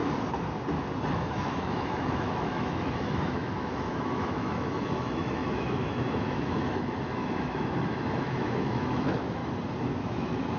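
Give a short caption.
Autorack freight cars rolling past close by: a steady rumble and rattle of steel wheels on rail.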